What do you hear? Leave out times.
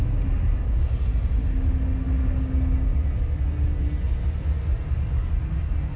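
Low, fluctuating rumble of wind buffeting the camera's microphone outdoors, over a faint hiss of open-air ambience.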